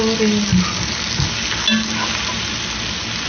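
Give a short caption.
Sliced onions, green peppers and tomato sizzling in oil in a frying pan as a wooden spatula stirs them, with a few sharp knocks and scrapes of the spatula against the pan.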